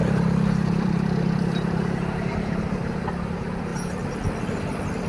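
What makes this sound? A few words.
wind noise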